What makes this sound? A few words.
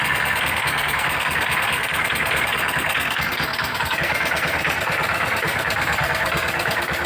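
diesel engine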